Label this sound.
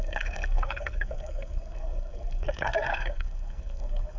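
water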